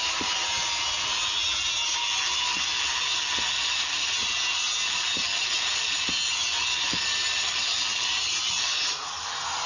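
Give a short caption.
Work on a galvanized steel well pipe.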